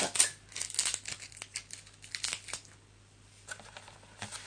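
Thin clear plastic tub crinkling and clicking as hands grip and shift it on paper towels: a run of short crackles that thins out after about three seconds, over a faint steady low hum.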